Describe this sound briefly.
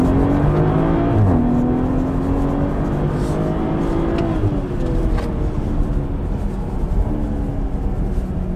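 BMW G20 M340i's turbocharged straight-six through a Fi valvetronic cat-back exhaust, valves open in Sport mode, accelerating hard from a launch.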